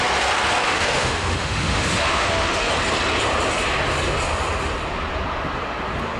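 Jet roar from a Boeing 747-8's four GEnx turbofan engines at high thrust as the airliner rolls down the runway on its take-off run. The steady roar eases slightly as the jet moves away near the end.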